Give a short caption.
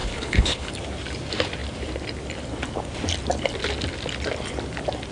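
Close-miked eating: people chewing and slurping instant noodles, with forks clicking against the noodle cups and several sharper knocks.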